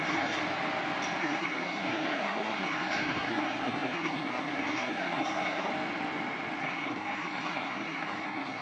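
Ginhong RX-3000L vacuum mixer homogenizer running on test: steady machine noise with several steady tones, and a few faint light clicks.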